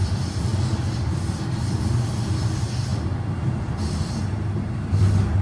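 Toronto Rocket subway train on TTC Line 1 running through the tunnel, heard from inside the car: a steady low rumble of wheels on rail, with a higher hiss that drops away about three seconds in.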